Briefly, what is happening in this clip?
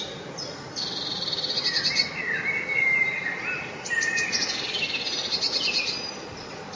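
Several songbirds singing over one another, phrase after phrase almost without a break, over a faint even hiss.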